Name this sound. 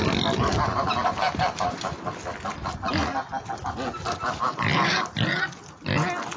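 pig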